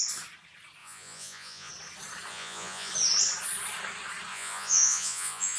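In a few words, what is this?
animal chirp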